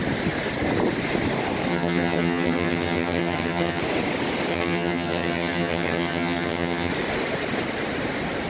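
Strong storm wind gusting, a steady rushing that swells and eases, with wind buffeting the microphone.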